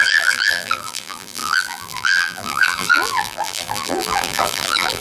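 Red standard poodle puppies whimpering and yipping: a quick run of short, high-pitched cries, thinning out about a second in and picking up again toward the end.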